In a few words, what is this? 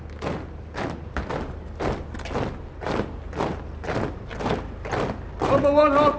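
marching footsteps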